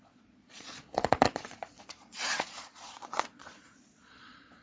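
Storybook's paper page being turned: a few short rustles and crinkles, the loudest about a second in, the last around three and a half seconds in.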